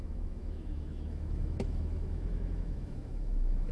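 Steady low engine and road rumble heard from inside a moving car, with a single sharp click about two seconds in. The rumble grows a little louder near the end.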